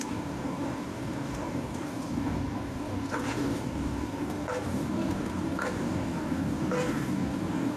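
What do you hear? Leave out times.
Curry spice powders and whole spices frying in hot oil in a large wok, sizzling steadily.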